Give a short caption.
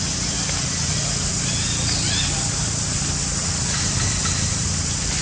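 Steady forest ambience: a constant high-pitched insect drone over a low rumble.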